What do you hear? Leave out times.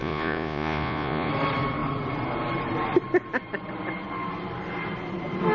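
A helicopter flying overhead: a steady drone.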